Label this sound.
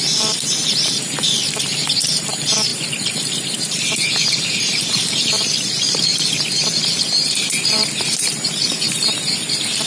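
animal calls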